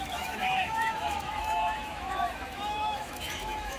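Indistinct voices of people talking and calling in the stands, over a low steady rumble of stadium noise.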